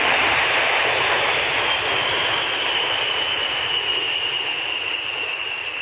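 Four A-10 Thunderbolt II jets flying past in formation, their twin TF34 turbofans making a loud rushing jet noise with a high whine on top. The whine slowly falls in pitch and the whole sound fades as the jets draw away.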